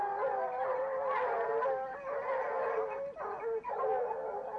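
A pack of Ariégeois hounds giving tongue together while running a wild boar's trail, several baying voices overlapping without a break. Clearer, higher voices mix with deeper, more powerful ones.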